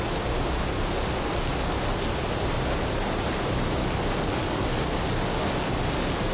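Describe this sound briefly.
Steady rain sound, an even hiss spread from low rumble to high frequencies, with no breaks or changes.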